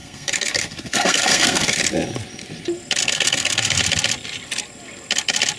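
Camera shutters firing in rapid bursts, several trains of fast even clicks about a second or two long each, with short pauses between.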